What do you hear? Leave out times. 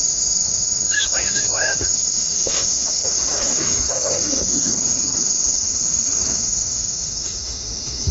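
Steady, high-pitched chorus of insects, crickets among them, running unbroken.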